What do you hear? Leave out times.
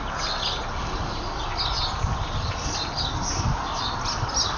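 Garden birds chirping, many short high chirps one after another.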